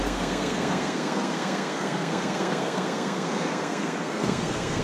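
Rushing river rapids: a steady, unbroken rush of white water over rocks.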